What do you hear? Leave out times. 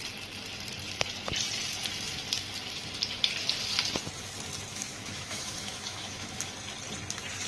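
Squares of set besan (gram-flour) batter sizzling as they shallow-fry in hot oil in a pan.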